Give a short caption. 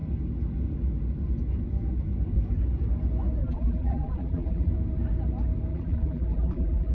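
Cabin noise of a Boeing 737-800 taxiing after landing, heard from a window seat over the wing. A steady low rumble comes from the CFM56 engines at taxi power and the airframe rolling on the taxiway.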